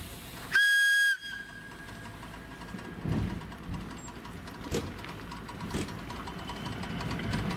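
ET2M electric train giving one short, high whistle blast about half a second in. It then starts off from the platform with a few clunks and a running noise that grows as it gathers speed.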